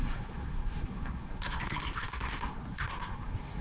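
Computer keyboard typing: a quick run of keystrokes begins a little before halfway through, followed by a brief pause and one or two last strokes near the end, as a short terminal command is typed and entered.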